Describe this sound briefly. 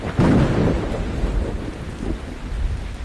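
Heavy rain pouring steadily, with two rolls of thunder.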